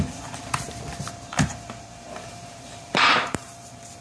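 Handling noises as an HDMI cable is unplugged from the back of a YG-300 mini LED projector: a few light knocks, then a brief, louder scrape about three seconds in, with a click just after it.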